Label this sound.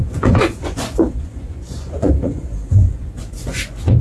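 kitchen utensils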